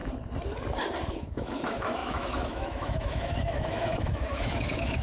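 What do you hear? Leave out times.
Scale RC crawler (Axial SCX10 II) with its electric motor and geartrain whining steadily as it crawls over loose rocks. The tyres crunch and scrape on the stones.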